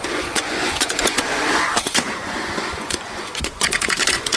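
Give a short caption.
Skateboard wheels rolling on concrete under a board built on a fishing rod, with frequent sharp clacks and knocks as it is ridden.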